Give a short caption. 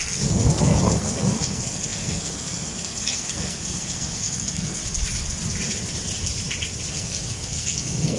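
Rain falling steadily on a clay tile roof: a constant high hiss sprinkled with the taps of single drops. Low rumbles swell up a few times.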